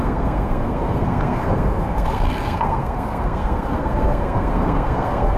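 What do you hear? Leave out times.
Road-bike riding noise: steady wind rush over the microphone and rumble from the tyres on tarmac.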